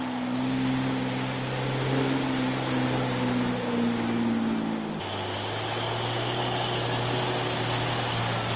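Four-wheel drives driving through a muddy water hole, each engine running under throttle with water splashing around the wheels. About five seconds in the sound cuts to a second vehicle, a Suzuki Vitara, its engine holding a steady tone as it pushes through the mud.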